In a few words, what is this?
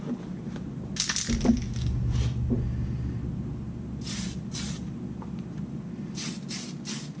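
spray can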